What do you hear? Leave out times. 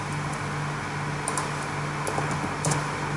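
A handful of isolated computer keyboard keystrokes as numbers are typed in.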